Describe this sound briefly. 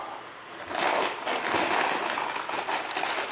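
Crumpled packing paper rustling and crinkling as hands dig through a cardboard box.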